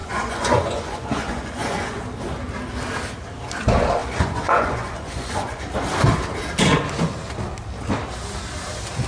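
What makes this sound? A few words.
climbing on racking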